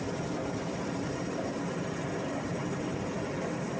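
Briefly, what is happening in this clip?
Blanchard No. 11 rotary surface grinder running, with a steady motor hum and hiss and a few light clicks.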